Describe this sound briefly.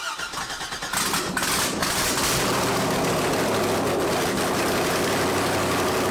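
Freshly rebuilt 2002 LS6 V8 firing up and running with no headers fitted, its exhaust coming straight out of the open ports: ridiculously loud.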